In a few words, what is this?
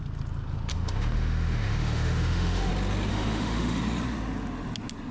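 car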